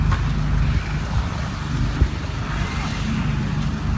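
A steady low engine-like hum under a hiss of outdoor noise, with one short thump a little past halfway.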